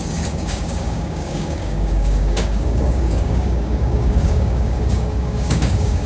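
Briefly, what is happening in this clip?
Inside a moving city bus: a steady low rumble from the drive and road.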